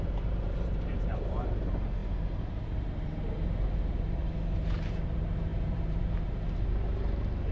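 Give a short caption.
Forklift engine running steadily at idle while it holds a fuel tank in place, with brief bits of talk over it.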